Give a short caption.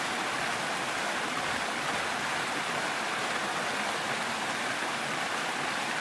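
Tall waterfall: a steady, even rush of falling water.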